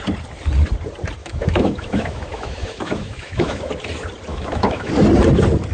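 Wind buffeting the microphone and water running along the hull of a Drascombe Lugger under sail, with scattered knocks and clunks as the centreboard is hauled up; the loudest clunk comes near the end.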